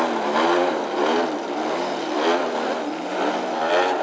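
Radio-controlled aerobatic model airplane engines and propellers, hovering nose-up, with the pitch rising and falling about twice a second as the throttle is worked to hold the hover.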